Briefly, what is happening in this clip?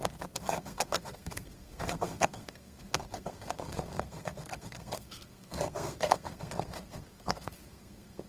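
Pilot Falcon 14K gold soft extra-fine fountain pen nib scratching across paper as it writes, in irregular bursts of short strokes with brief pauses between words.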